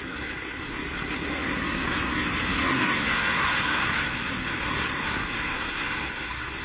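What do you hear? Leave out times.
Honda XR650 single-cylinder four-stroke dual-sport motorcycle under way on a gravel road. The engine note climbs in pitch as it pulls through the gears and breaks off at each shift, eases off for a stretch.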